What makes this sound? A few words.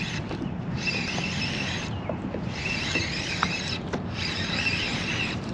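fishing reel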